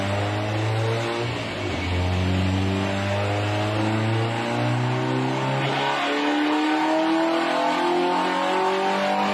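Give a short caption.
Honda H22A four-cylinder engine in a Civic, loaded on a chassis dyno and revving steadily higher in a dyno pull.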